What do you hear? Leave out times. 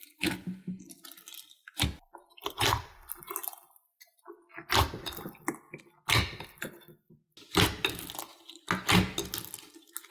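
Clear glitter slime squished and kneaded by hand in a glass bowl.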